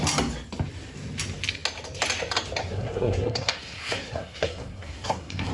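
Steel wrench clinking and clicking against the chain-adjuster lock nuts on a motorcycle swingarm as they are tightened: an irregular run of sharp metallic clicks and knocks.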